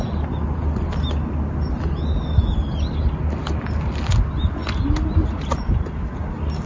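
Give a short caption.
Small birds chirping and calling now and then over a steady low rumble, with a few scattered light clicks.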